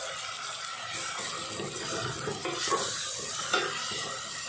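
Onions, tomatoes and ginger-garlic paste sizzling in hot oil in a stainless steel pot, sautéed with a wooden spatula that scrapes and knocks against the pot, more often in the second half.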